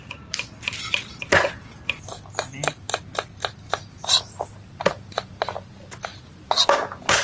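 Irregular sharp knocks and clicks of hands working with food and utensils, a few a second, with louder knocks about a second in and near the end.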